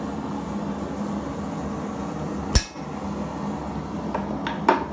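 Hammer striking a hand punch on hot steel on an anvil: one sharp, ringing blow about halfway through, then two lighter taps near the end. A steady background roar runs underneath.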